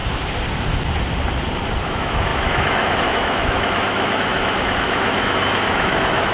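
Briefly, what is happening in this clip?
A Volvo heavy-haulage tractor unit and its multi-axle trailer roll slowly past under a heavy load, with the diesel engine running and many tyres rumbling on the road.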